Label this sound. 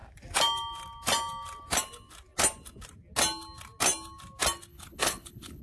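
gunshot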